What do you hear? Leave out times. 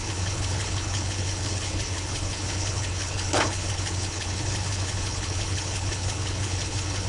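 1976 Chevy Blazer's engine idling steadily.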